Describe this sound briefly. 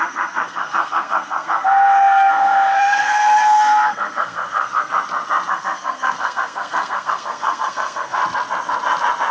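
Steam locomotive sound from a DCC sound decoder in a Hornby OO-gauge Crosti 9F model, played through its small onboard speaker: steady, rapid exhaust chuffs.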